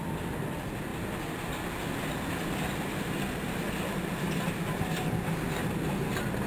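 Diesel engine of a Botchan Ressha replica steam locomotive running as the train draws near: a steady low drone that grows a little louder. Near the end come a few wheel clicks over the rail joints.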